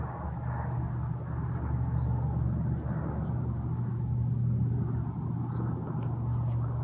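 Steady drone of firefighting air tanker engines working through the valley: a constant low hum with a rushing noise over it that swells and eases slightly.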